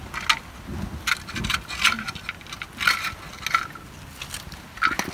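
Irregular small clicks and taps as charred, fire-roasted sheep meat is handled and broken apart over a metal plate, with two sharper knocks, one about half a second in and one near the end.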